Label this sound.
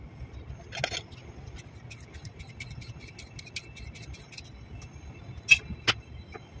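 kitchen tap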